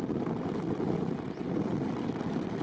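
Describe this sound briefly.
Steady rumble of a car driving: road and wind noise with no distinct events.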